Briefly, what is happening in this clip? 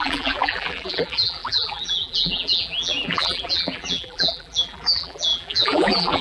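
Kayak paddle strokes splash while branches and leaves brush and rustle along an inflatable kayak as it pushes through an overgrown channel, coming in several noisy bursts.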